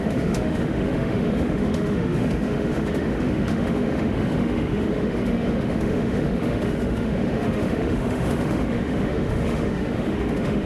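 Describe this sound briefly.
Cabin noise inside an Airbus A350-900 taxiing: a steady low rumble with a constant hum tone running through it.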